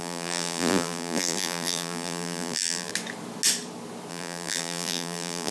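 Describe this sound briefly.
A tobacco pipe being lit with a lighter.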